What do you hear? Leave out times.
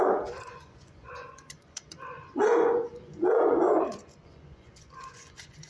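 A dog barking.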